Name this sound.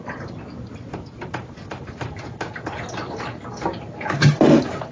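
dripping water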